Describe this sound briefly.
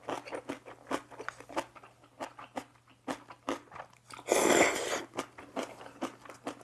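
Close-miked eating of spicy jjamppong noodles: wet chewing clicks throughout.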